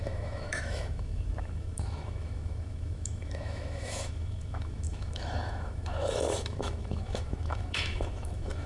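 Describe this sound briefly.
Close-up eating sounds: a person chewing and crunching spoonfuls of ghugni topped with raw onion, with wet mouth clicks and a spoon now and then.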